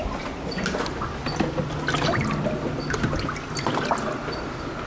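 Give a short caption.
Floodwater sloshing and splashing.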